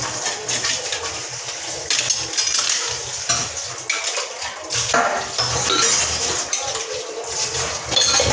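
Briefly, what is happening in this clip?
Tap water running into a kitchen sink while steel pots and utensils are scrubbed and rinsed, with frequent clinks and clatter of metal dishes knocking together.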